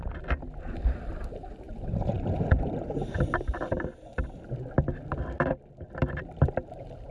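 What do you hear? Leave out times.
Underwater sound of a diver breathing.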